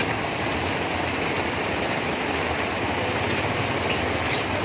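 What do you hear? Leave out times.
Steady rushing hiss of noodles frying in a steel wok over its burner, broken by a few sharp clinks of the metal spatula against the wok.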